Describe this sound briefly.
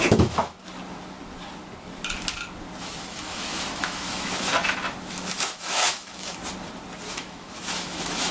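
Plastic packing sleeves rustling and crinkling as foam model airplane parts are pulled out of them and handled, in irregular bursts.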